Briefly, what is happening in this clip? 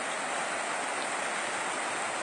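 Muddy floodwater rushing fast along a road.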